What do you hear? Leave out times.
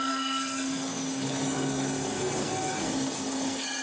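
CNC drilling-milling machine's spindle running and machining an aluminium profile.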